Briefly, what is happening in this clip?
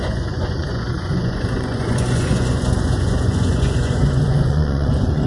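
Mahindra Yuvo tractor's diesel engine idling steadily.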